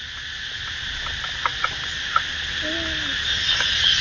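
Steady high chirring of insects that grows louder throughout, with a few light clicks in the middle and a short falling call about three seconds in.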